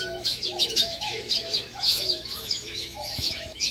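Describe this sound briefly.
Songbirds chirping busily, with many quick high calls overlapping.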